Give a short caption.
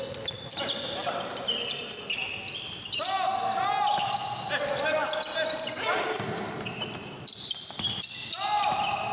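Live court sound of a basketball game on a hardwood floor: the ball bouncing, sneakers squeaking, and players calling out indistinctly, all echoing in a large hall.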